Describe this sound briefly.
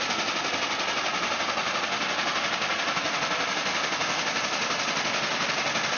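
Chinese QJ-class 2-10-2 steam locomotive working hard under load: a rapid, steady beat of exhaust chuffs from the stack, growing slightly louder as the engine approaches.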